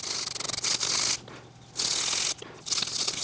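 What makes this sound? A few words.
wire brush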